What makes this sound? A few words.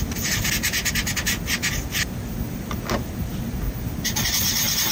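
marker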